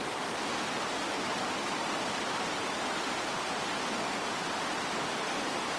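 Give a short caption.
A waterfall, with water pouring over rocks into a pool: a steady, even rush that does not change.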